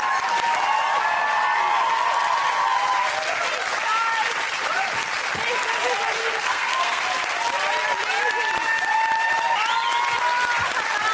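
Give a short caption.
Studio audience applauding and cheering, with many voices shouting and whooping over steady clapping.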